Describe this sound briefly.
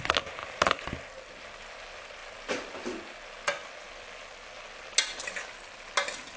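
Vegetables sizzling as they stir-fry in a metal pot, with a utensil scraping and knocking against the pot over and over.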